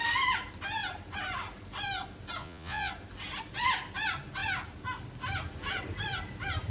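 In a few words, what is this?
ferret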